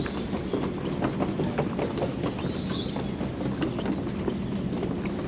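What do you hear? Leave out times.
A fishing boat under way.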